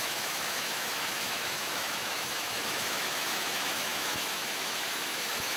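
Heavy rain and wind in a storm: a loud, steady rushing hiss that does not let up.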